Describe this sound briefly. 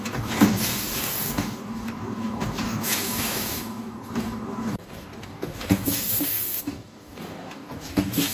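Automatic spout-pouch filling and sealing machine running.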